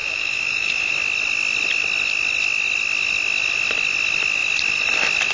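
Night chorus of insects, a steady high-pitched trill with faster pulsing chirps above it, swelling a little at the start. A single sharp click about four and a half seconds in.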